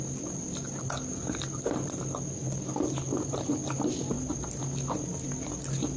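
Close-miked mouth chewing, with irregular sharp crackling clicks as the food is worked between the teeth, over a steady high whine and low hum.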